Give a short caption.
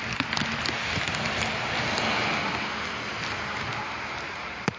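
Heavy rain driven by strong wind: a dense patter of raindrops striking close to the microphone.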